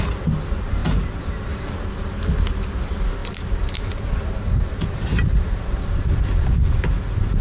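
Honey bees buzzing steadily around an open hive, with about half a dozen sharp clicks and scrapes of a metal hive tool against the wooden frames, over a low rumble.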